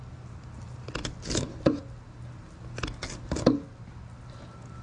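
Fillet knife working down the back of a sheepshead along its spines, giving sharp clicks and knocks in two bunches, about a second in and again about three seconds in.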